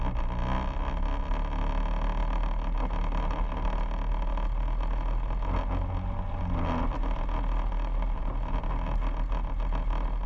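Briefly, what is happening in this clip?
Quad bike engine running as the bike is ridden over a gravel track, its note shifting up and down a few times with the throttle, over a steady low rumble.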